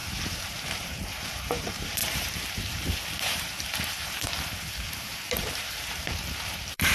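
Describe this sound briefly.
Chicken and sliced bell peppers frying in a skillet over a wood fire and being stirred with a wooden spatula.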